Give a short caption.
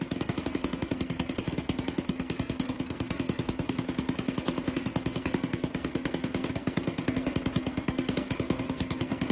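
Musa Whippet 10cc four-stroke flathead single-cylinder model boat engine running with a fast, even firing beat.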